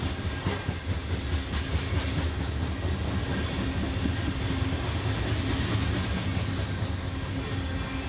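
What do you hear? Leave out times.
Freight train of covered grain hopper cars rolling past: a steady rumble of steel wheels on rail with rapid, continuous clicking as wheelsets pass over the track, and a steady low hum underneath.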